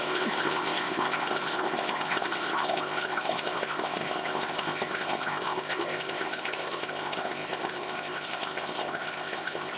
Sound effects > Natural elements and explosions
Water flowing in a small creek outside Sound is my own, recorded on an iPhone 12